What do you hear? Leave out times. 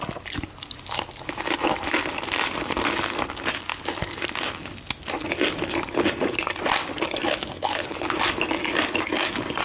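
Close-miked chewing and crunching of a lobster-claw spring roll with lettuce and herbs in rice paper: a dense, continuous run of crisp, wet clicks and crackles.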